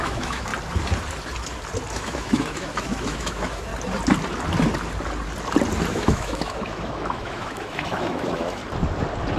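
Sea kayak under way: water splashing and dripping from the paddle strokes and lapping at the hull in many small irregular splashes, over a steady low rumble of wind on the action camera's microphone.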